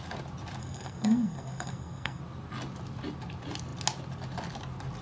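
Eating sounds: scattered soft clicks and taps while chewing ice cream, with a short hummed 'mm' about a second in, over a faint steady low hum.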